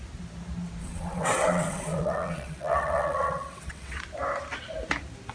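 A Lhasa Apso making three short, soft vocal sounds, about two, three and nearly four and a half seconds in.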